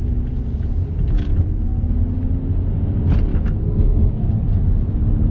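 Cabin noise of a 2009 Mazda 3 SP25 on the move: its 2.5-litre four-cylinder engine running under a steady low road rumble. The engine note climbs slightly in the second half. The car is driving smoothly with no underbody rattles.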